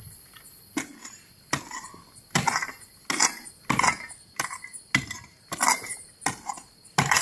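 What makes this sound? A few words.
shovel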